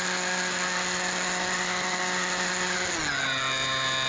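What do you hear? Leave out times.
RC model airplane's motor and propeller, heard close up from the onboard camera and running at a steady pitch.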